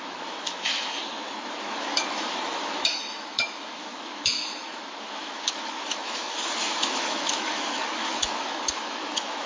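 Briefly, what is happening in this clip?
Metal spoon clinking and scraping against a bowl while eating: about fifteen sharp, irregular taps with a few short scrapes, over a steady background hiss.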